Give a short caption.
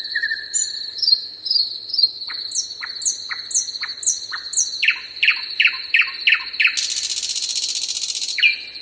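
Birds chirping in quick series of short notes over a steady high insect drone, with three brief rushes of hiss.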